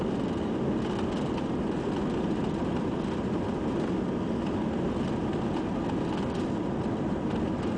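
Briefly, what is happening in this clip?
Cabin noise of an Airbus A320 moving along the runway on its take-off run: the jet engines and the rolling of the aircraft, heard from inside as a loud, steady noise with no break.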